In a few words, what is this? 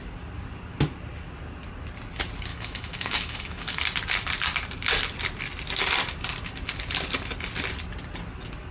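card pack wrapper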